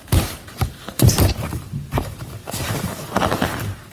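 A picture book being handled and its pages turned: a series of paper rustles and soft knocks, the sharpest about a third of a second and a little over a second in.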